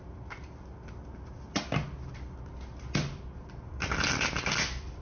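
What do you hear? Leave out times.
A deck of cards being shuffled by hand.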